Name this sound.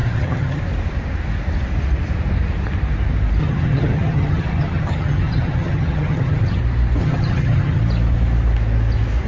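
traffic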